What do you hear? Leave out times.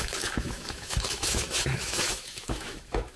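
Plastic courier mailer bag crinkling and rustling as it is cut and torn open.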